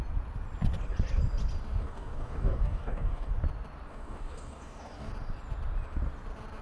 Humlebæk, Danmark - Liv
Krogerup Højskole emmer af liv, også uden for skolen, hvor der er et rigt fugleliv. Denne optagelse er af en flot forårs gåtur på skolens grønne områder.